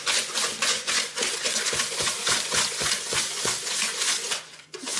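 Metal wire whisk beating a gritty mixture of brown sugar, sugar and coconut oil in a plastic mixing bowl: rapid, even scraping strokes, about four or five a second, with a short break near the end.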